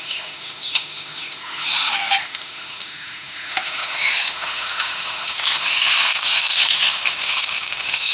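Aloo paratha sizzling as it fries on a flat griddle (tawa), with a few clicks and scrapes of the spatula and tongs. The sizzle grows louder in the second half.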